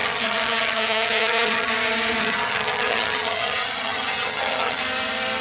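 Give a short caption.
Holy Stone HS700E quadcopter's brushless motors and propellers whining as it lifts off and hovers.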